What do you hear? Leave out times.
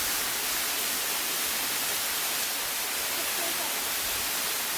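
Waterfall and its cascading stream rushing over rocks: a steady, dense hiss of falling water.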